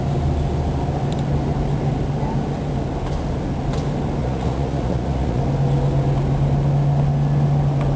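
Steady low engine hum and road noise heard from inside a moving car, a little louder for a couple of seconds near the end.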